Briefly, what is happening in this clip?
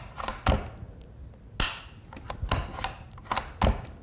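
Bolt action of a TCM bolt-action rifle being worked by hand for a safety check.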